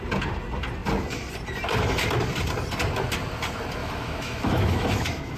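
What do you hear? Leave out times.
Automated side-loader garbage trucks running at the curb.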